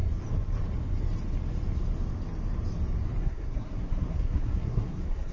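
Steady low rumble of a moving sleeper coach, engine and road noise, heard inside the passenger cabin.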